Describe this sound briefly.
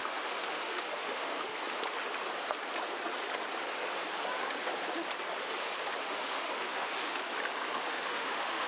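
Shallow mountain stream rushing and cascading over rocks close by, a steady, unbroken rush of water.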